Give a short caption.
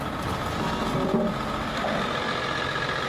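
Heavy truck engines idling steadily.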